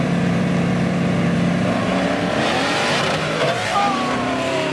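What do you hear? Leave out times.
Car engine revving repeatedly, its pitch climbing and dropping several times.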